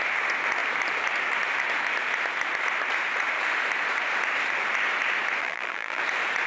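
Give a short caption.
Audience applauding steadily for the whole stretch: a long, unbroken round of clapping at the close of a concert.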